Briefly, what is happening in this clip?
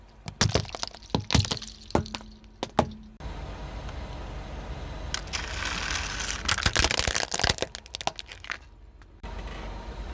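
Car tyre rolling slowly over hard plastic toys, crushing them in runs of sharp cracks and crunching snaps, with short quieter pauses between the runs.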